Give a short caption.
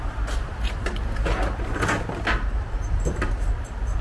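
Scattered light clicks and knocks from tools and parts being handled, at irregular moments, with a steady low hum underneath.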